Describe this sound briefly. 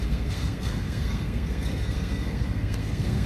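Boat's engine running with a steady low rumble, heard from inside the boat's wooden cabin.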